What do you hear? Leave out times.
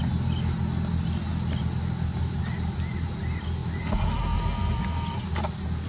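Insects chirring in a steady high-pitched drone, with short chirps repeating above it, over a low rumble.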